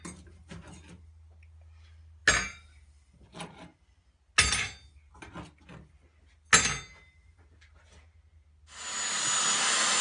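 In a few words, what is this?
belt sander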